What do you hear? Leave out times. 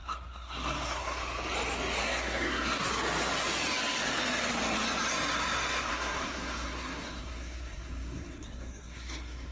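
Traxxas X-Maxx monster truck running on asphalt, driven by a 4985 1650kv brushless motor on a Hobbywing Max 6 ESC. Its motor and gear whine rises and falls with the throttle, and the drivetrain and tyre noise swells and fades as it speeds toward and away.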